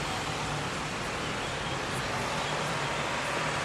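Steady outdoor background noise: an even hiss with a faint low hum and no distinct events.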